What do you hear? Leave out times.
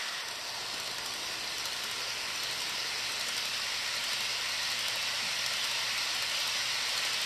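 HO scale covered hopper cars rolling along model track.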